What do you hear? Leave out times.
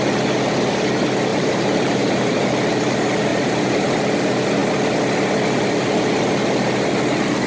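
Single-engine propeller airplane in cruise flight, heard from inside the canopied cockpit.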